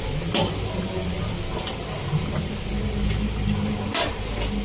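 A pot of soup boiling, a faint steady bubbling, with two sharp clicks, one about half a second in and a louder one about four seconds in.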